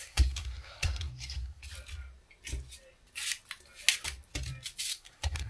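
Kitchen knife cutting chunks off raw apple held in the hand: an irregular run of short, crisp cuts, each with a dull low thud underneath.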